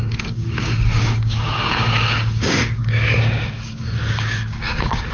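A person breathing heavily close to the microphone over a low steady hum, with a sharp swish about halfway through and a short knock near the end.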